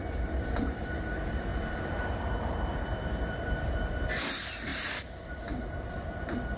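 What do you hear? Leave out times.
Norfolk Southern freight's diesel locomotives (EMD SD40-2, GE Dash 9-44CW and EMD SD70ACe) passing at close range: a loud, steady engine rumble with wheels rolling on the rails and a faint steady whine.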